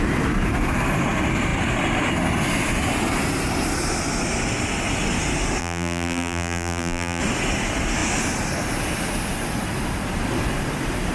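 River in flood pouring brown storm runoff over a rocky waterfall: a steady, dense rush of falling and churning water.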